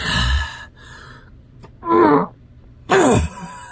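A man's breathy gasp at the start, then two short wordless vocal sounds, about two and three seconds in.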